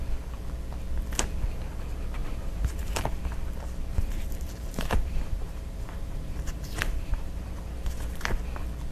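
Salami slices being peeled apart from a stack and pressed onto a soft sub roll by hand: short sticky peeling crackles and soft pats, one every second or two.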